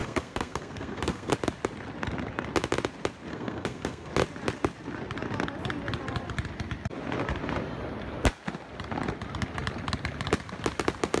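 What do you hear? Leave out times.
Fireworks display: a rapid, continuous barrage of bangs and crackles.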